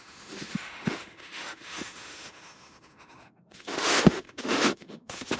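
Pencil scratching across paper in a series of short strokes, fainter at first, with a cluster of louder strokes from about three and a half seconds in.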